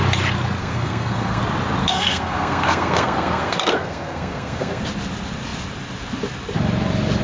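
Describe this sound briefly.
Metal spatula scraping and clinking against a steel wok as noodles and bean sprouts are stir-fried, over a steady sizzle.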